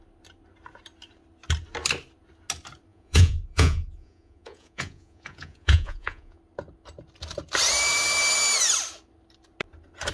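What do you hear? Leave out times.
Paslode nail gun parts and hand tools clicking and knocking irregularly as the gun is taken apart.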